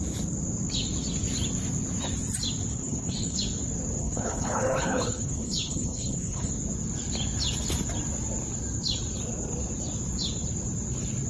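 Yard ambience: a chicken calls once, about four and a half seconds in, over a steady high-pitched insect drone and short high chirps every second or so.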